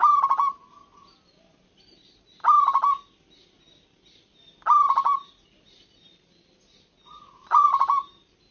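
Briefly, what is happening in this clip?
Local zebra dove (perkutut) singing.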